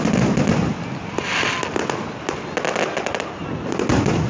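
Aerial fireworks shells bursting overhead: sharp bangs in several quick clusters, one right at the start, others about a second and a half, three and four seconds in.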